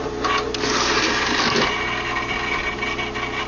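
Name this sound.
computer drive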